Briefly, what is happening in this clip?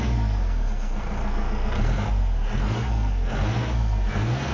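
Turbocharged jeep engine with a small muffler, stationary and revved over and over with the throttle.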